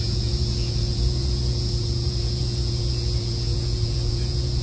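Steady high-pitched insect chirring over a low, steady hum.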